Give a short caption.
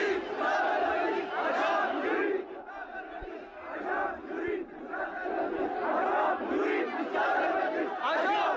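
A large crowd of worshippers chanting loudly together in unison, many voices massed into one continuous, pulsing chant.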